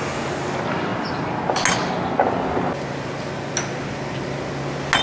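Sharp clicks of golf clubs striking balls: a loud one about one and a half seconds in, a fainter one half a second later, and another loud one just before the end, when the boy's driver hits his ball. A faint steady hum runs underneath.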